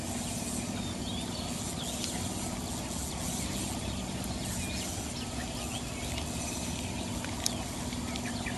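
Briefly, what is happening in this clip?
A small boat motor humming steadily at one pitch, with many short bird chirps and calls over it.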